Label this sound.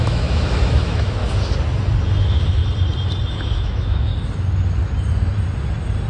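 ambient rumble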